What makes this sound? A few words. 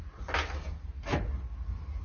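plastic clip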